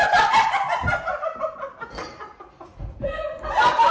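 Young women laughing hard together, high-pitched laughter that eases off about two seconds in and builds again near the end.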